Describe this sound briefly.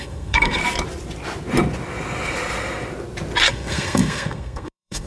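Metal tool clicks and clinks from a socket, long extension and wrench working the bolts of a CV axle's inner joint flange.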